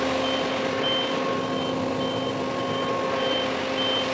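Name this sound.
tractor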